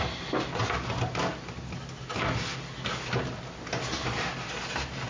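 Scattered light clicks and knocks of hands handling cables and sheet-steel parts inside a small-form-factor PC case, with a louder knock near the end.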